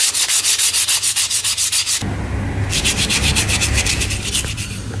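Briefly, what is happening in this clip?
Fine P320-grit sandpaper rubbed by hand along a carved wooden sword grip.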